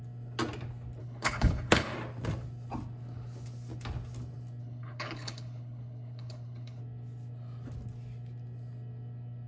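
Hand assembly of a metal step-stool frame: scattered clicks and knocks of screws and steel tubing being handled and lined up, the loudest a cluster of sharp knocks about one and a half seconds in, over a steady low hum. Near the end a cordless drill starts to run.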